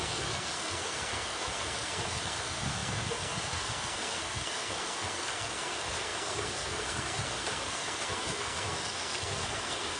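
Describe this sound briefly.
Steady rush and splash of water falling at an overshot water wheel and down the small cascade in its mill race.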